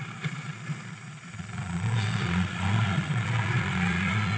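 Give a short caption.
New Holland TS90 tractor's diesel engine running under load as it works a three-disc plough and front blade across the field.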